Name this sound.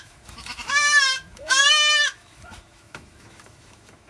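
goat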